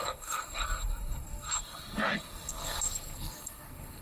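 Small screws and hardware being handled: light clicks and rubbing, with one louder knock a little past halfway.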